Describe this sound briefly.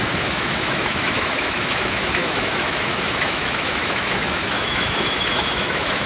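Hail and heavy rain pelting a wet paved street, a steady dense hiss peppered with small ticks of hailstones.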